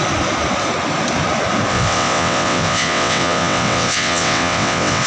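Footsteps striking a suspension footbridge's deck plates: three sharp steps about a second apart in the second half, over a steady rushing background.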